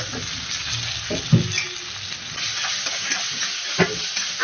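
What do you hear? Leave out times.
Onions and masala frying and sizzling in a heavy black wok.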